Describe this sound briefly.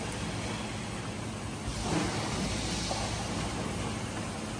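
Machinery of a yogurt filling and packing line running: a steady wash of mechanical noise over a constant low hum.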